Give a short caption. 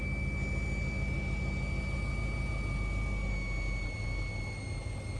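V8 engine fitted with a freshly rebuilt Edelbrock 650 four-barrel carburetor, running steadily at idle.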